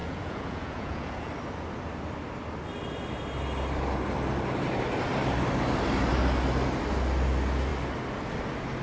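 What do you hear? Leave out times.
Road traffic on a city street: engines and tyres of passing cars and vans.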